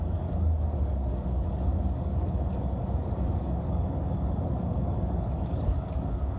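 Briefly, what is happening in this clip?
Steady low rumble and running noise of a vehicle moving at speed, heard from on board.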